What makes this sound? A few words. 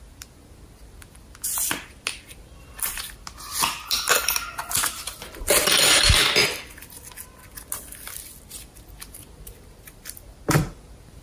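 slime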